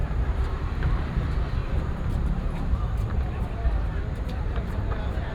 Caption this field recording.
Walking in the small village, Fireworks and firecrackers, Traffic sound, Many people attend the temple, The train passes by